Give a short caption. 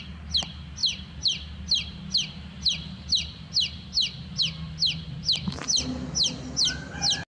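Young chicks peeping.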